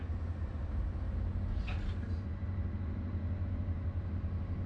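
Excavator diesel engine running steadily, a low rumble heard from inside the operator's cab. A couple of short sharp knocks sound over it, the clearest about one and a half seconds in.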